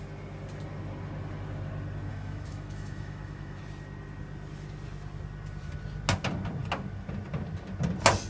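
Knocks and clicks of plastic refrigerator shelves and drawers being handled, a cluster starting about six seconds in, the loudest near the end, over a steady low hum.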